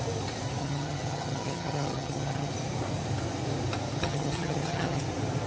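Restaurant gas burners running at high flame under steel karahis, a steady low rumble, with a few light clinks of metal tongs against a karahi about three and a half and four and a half seconds in.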